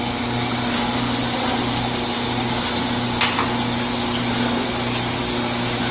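Electric potter's wheel spinning, its motor giving a steady low hum, with one faint click about three seconds in.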